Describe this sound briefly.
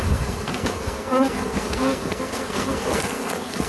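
Honey bees buzzing around an open hive in a steady hum, with a few short knocks.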